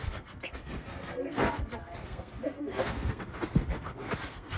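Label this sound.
handling noise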